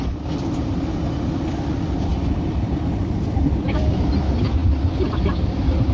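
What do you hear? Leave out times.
An electric city tram running, heard from inside the car.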